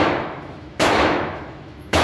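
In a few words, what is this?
pistol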